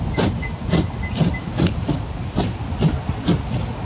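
Wooden nunchaku being swung hard through the air: a series of short, faint whooshes at about two a second.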